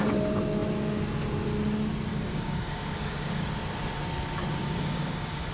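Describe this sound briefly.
A John Deere 210G excavator's diesel engine and hydraulics run with a steady rumble and a faint whine as the empty bucket swings away from the dump truck.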